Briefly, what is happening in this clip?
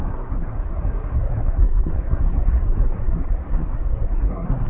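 Boeing 767-300 freighter's twin jet engines on approach and landing.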